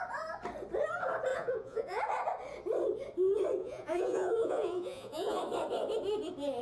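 A young girl laughing hard in repeated fits of giggles, the giddy laughter of an overtired child.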